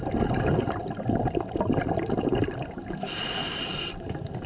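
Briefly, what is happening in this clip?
Scuba diver breathing through a regulator underwater.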